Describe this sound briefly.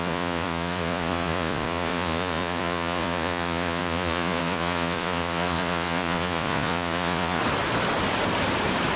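Mountain stream rushing over boulders and small cascades: a steady, unbroken rush of water.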